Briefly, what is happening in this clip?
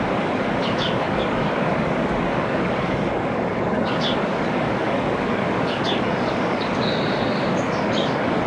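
Fast, choppy river water rushing steadily over a rocky bed, with scattered short, high bird chirps.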